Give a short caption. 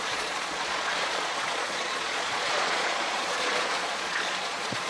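Steady rush and sloshing of pool water, with splashes now and then as a polar bear pushes and wrestles a floating blue plastic drum in the water.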